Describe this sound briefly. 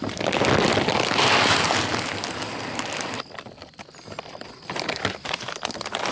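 Feed sacks crinkling and rustling as they are handled and shelled corn is poured into a tripod deer feeder's hopper.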